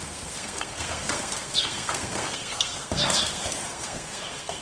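Cutting horse's hooves thudding and scuffing irregularly in the deep dirt of an indoor arena as it stops and turns on a calf, with the heaviest thump a little past halfway.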